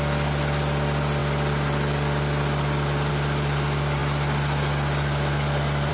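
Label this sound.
sawmill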